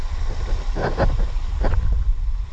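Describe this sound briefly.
Wind buffeting the microphone, a steady low rumble, broken by scattered knocks and scrapes, about a dozen, as the camera is jostled during a scramble over boulders.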